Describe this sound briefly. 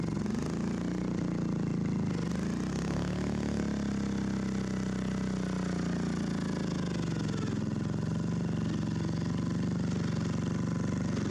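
Lifted Craftsman LT1000 riding mower's engine running loud under load in sand, its pitch sagging and rising several times as the load and throttle change.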